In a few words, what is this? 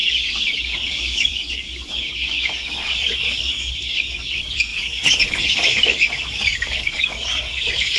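chicks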